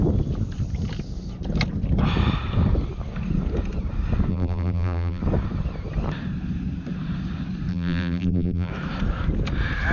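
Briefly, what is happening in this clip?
Wind buffeting the microphone in a low, uneven rumble, with faint voices and a few small knocks.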